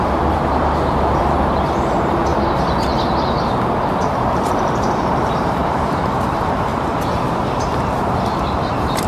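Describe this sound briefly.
Steady hum of distant freeway traffic, an even noise that holds at one level throughout.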